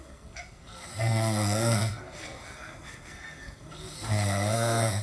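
A sleeping man snoring: two long pitched snores, each about a second long, about three seconds apart.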